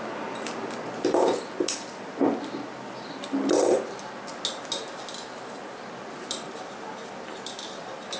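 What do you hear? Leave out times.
Copper jewellery wire and small metal hand tools being handled, with a few sharp metallic clicks and taps against the work surface.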